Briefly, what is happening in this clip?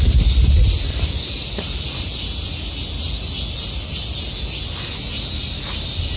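Steady high-pitched buzz of insects in the surrounding trees.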